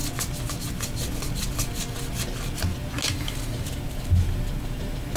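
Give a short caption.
Trading cards from 2024 Panini Score Football packs being flicked through by hand, a quick run of soft card-on-card clicks.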